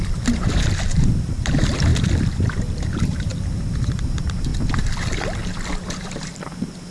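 Water splashing and slapping as a hooked redfish thrashes at the surface beside the boat and is lifted out, with low wind rumble on the microphone.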